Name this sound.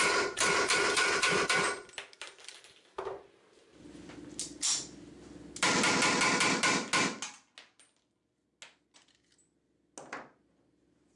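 blank pistol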